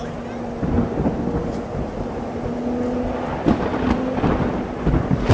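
Thunder, with a loud sudden crack near the end, over a low steady hum.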